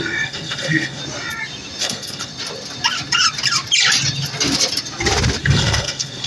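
Budgerigars chirping and chattering softly: a quick series of short chirps at the start, scattered calls after, and one louder, sharp call about three and a half seconds in. Low rumbles come in the second half.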